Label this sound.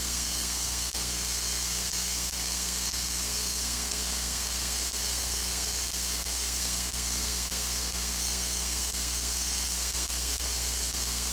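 recording noise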